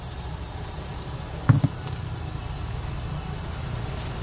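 Steady low roar of a gas burner under a wok of hot oil, with one sharp knock about one and a half seconds in.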